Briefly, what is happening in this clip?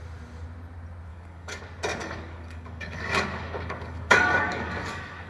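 Demolition excavator's engine running steadily, with a series of sharp metal clanks and crashes as its demolition attachment tears at the building's steel frame.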